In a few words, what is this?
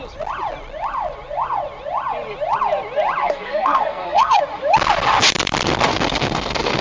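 siren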